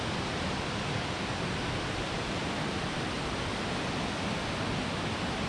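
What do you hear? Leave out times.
Steady rush of a large waterfall in heavy flow, water pouring over rocks.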